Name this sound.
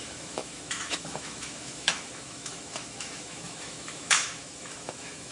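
crutch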